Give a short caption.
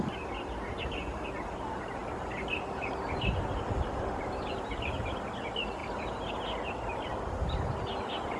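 Many small birds chirping, with short, high calls that come thick and fast and overlap, over a steady outdoor hiss. A few low rumbles of wind on the microphone come and go.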